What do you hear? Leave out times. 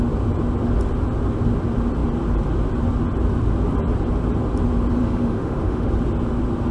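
Car in slow city traffic heard from inside the cabin: a steady low engine and road rumble with a constant drone, and a few faint ticks.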